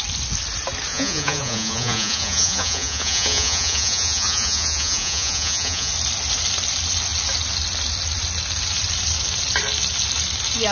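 Seasoned fish fillets frying in hot fat in a cast iron skillet, a steady sizzle, with a few light clicks of a metal spoon and spatula turning them.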